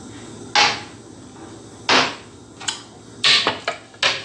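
A few sharp clinks and knocks of kitchenware: a small glass and a kitchen knife handled around a pan and a plastic cutting board. There are single strikes about a second and two seconds in, and a quick cluster of knocks a little after the middle.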